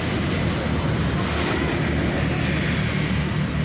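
Steady rushing outdoor background noise with no distinct calls or knocks.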